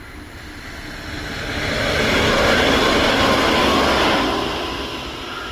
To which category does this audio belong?
Sound effects > Vehicles